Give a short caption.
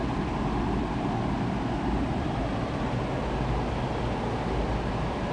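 Steady, even rushing noise with no tones, rhythm or distinct events.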